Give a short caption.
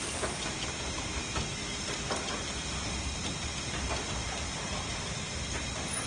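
Sugarcane crushing mill running during cane juice extraction: a steady machinery hiss.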